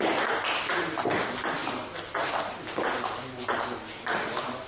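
Table tennis rally: the ball clicking sharply off the bats and bouncing on the table, about two clicks a second, with fainter clicks from rallies on neighbouring tables in the hall.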